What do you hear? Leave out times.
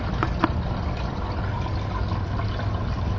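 Steady splashing and bubbling of running water.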